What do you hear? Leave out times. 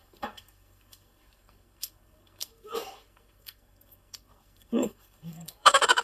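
Close-up mouth sounds of someone eating boiled chicken: soft chewing and small wet clicks from the lips and teeth.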